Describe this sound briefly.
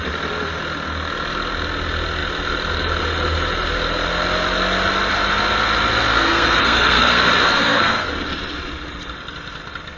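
Go-kart engine heard from on board during laps of a wet track, its pitch rising and falling as the throttle is worked through the corners.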